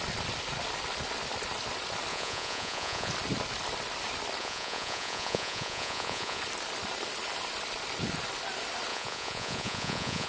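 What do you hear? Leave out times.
Frogs deep-frying in a wok of hot oil: a steady sizzle.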